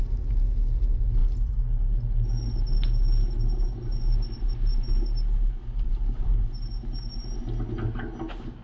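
Bicycle rolling slowly over gravel and sand, with a steady low rumble of wind on the helmet-camera microphone. A thin high squeal comes in twice. A single knock sounds just before the bike stops near the end.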